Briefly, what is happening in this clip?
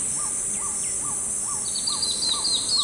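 Rainforest ambience: a steady high insect drone.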